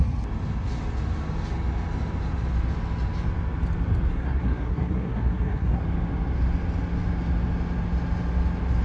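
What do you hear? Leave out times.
Steady engine hum and road noise inside the cab of a moving truck.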